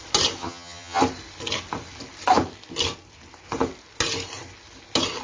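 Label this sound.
spoon stirring pan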